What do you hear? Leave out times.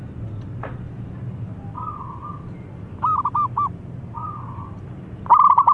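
Zebra dove (perkutut) cooing.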